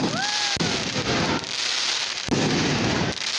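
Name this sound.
fireworks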